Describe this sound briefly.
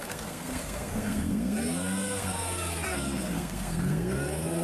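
Suzuki Jimny's engine revving under load in repeated rising and falling surges as the lifted 4x4 climbs across a steep bank.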